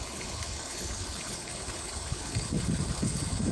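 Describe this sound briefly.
Bicycle rolling along a paved trail.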